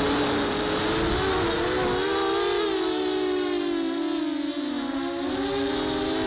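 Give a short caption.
FPV quadcopter's electric motors and propellers whining as heard from its onboard camera, the pitch rising and falling with throttle changes.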